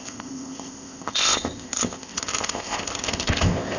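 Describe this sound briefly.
Spinning reel being cranked to retrieve a cast lure.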